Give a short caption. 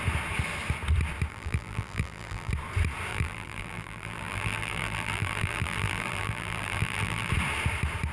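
Snowboard sliding and scraping over slushy, rutted spring snow, heard from a camera mounted on the rider: a steady hiss of snow and wind with many low thumps as the board chatters over the bumps, and a few sharper knocks along the way.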